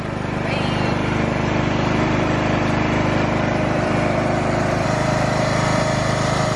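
Countax C500H ride-on lawn tractor's engine running steadily, just started, picking up slightly in the first second before holding at a steady speed.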